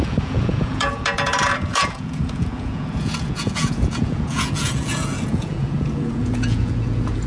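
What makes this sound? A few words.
metal clinks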